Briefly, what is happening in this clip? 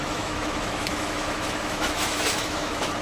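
Engines running steadily.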